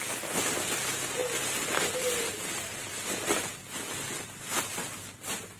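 Plastic bubble wrap rustling and crinkling as it is pulled off a packed part by hand, with a few sharper crackles. It dies away near the end.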